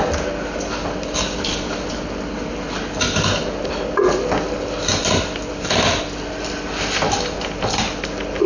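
Knife cutting a fillet away along a sea bass's backbone on a plastic cutting board: irregular scrapes and light clicks of the blade on bone and board, a few sharper ones near the middle.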